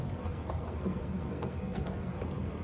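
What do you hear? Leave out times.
00 gauge model train running along the track.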